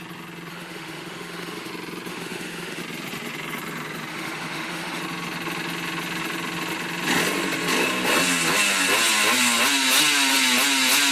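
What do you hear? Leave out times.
Honda NSR250R MC28's two-stroke V-twin engine idling.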